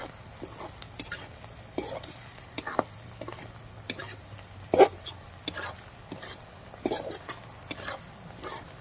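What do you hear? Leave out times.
Metal spatula scraping and knocking against a metal kadai at irregular intervals while sliced onions and green chillies sizzle in hot oil.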